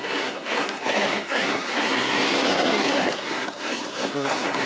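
Traxxas TRX-6 G63 6x6 radio-controlled truck driving fast in high gear over rough ground: a rushing noise of its tyres and drivetrain that swells about two to three seconds in.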